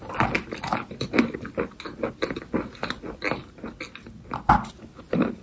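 Chalk coated in clay paste being bitten and chewed: an irregular run of dry crunches, several a second.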